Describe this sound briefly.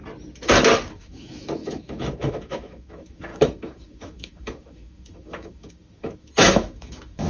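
Plastic wire harness push clips being pried out of a steel bracket with a trim removal tool. They come loose with sharp snaps.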